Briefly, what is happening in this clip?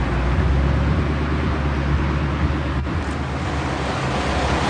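Ford Mustang Shelby GT500 'Eleanor' V8 rumbling at low speed, steady throughout.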